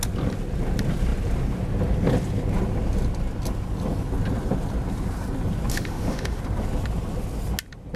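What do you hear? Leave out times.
Hyundai i10 driving on a gravel and dirt track, heard from inside the cabin: a steady low rumble of engine and tyres on loose gravel, with frequent small clicks and knocks.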